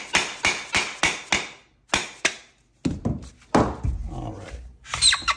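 Rubber mallet tapping on the tap rod to drive a copper receiver welding mandrel out of a receiver, about three sharp blows a second for roughly two seconds, then a few slower, heavier blows. After that, metal scraping and light clinks as the loosened parts are handled.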